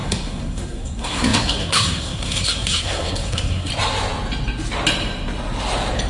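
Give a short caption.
Handling noise from fitting plastic inlet and plug parts to a ceramic toilet cistern: a few sharp clicks and knocks of plastic against ceramic, with soft rustling between them.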